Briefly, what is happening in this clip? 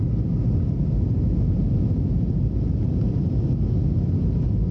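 Airbus A321neo cabin noise at a window seat during the climb after takeoff: a steady low rumble of the jet engines and airflow, with faint steady tones above it.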